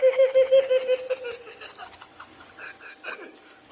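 A man laughing heartily in quick, evenly paced "ha-ha-ha" bursts for about a second and a half, then trailing off into softer laughter.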